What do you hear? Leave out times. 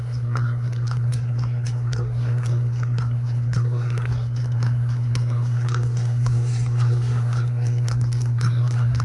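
A small dog licking and grooming another dog's head and ear: a steady run of short wet clicks and smacks from its tongue and mouth. A steady low hum runs underneath throughout.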